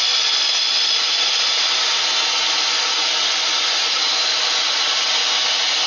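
Grizzly G0752 metal lathe running steadily while the tool takes a light 70-micron finishing cut along a profiled metal part. A high-pitched tone over the machine's whir fades about one and a half seconds in.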